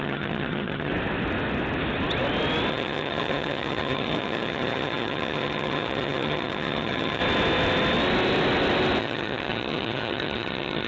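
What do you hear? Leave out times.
Bixler 2 RC plane heard from its onboard camera in flight: steady loud rushing of air over the microphone.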